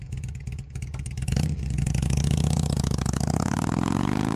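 Motorcycle engine running with a fast, even pulsing beat. It grows louder about one and a half seconds in, then revs up with a rising pitch near the end.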